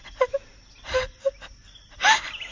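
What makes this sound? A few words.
human breathing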